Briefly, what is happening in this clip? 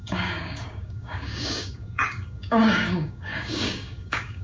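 Close-up eating sounds.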